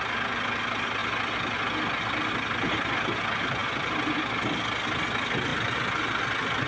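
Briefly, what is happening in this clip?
Crawler crane's diesel engine running steadily as the crane edges into place on a lowboy trailer deck.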